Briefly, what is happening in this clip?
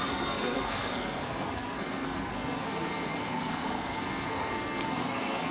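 MittelrheinBahn class 460 (Siemens Desiro ML) electric multiple unit rolling slowly into the platform, with a steady rumble of running gear and motors and a low hum.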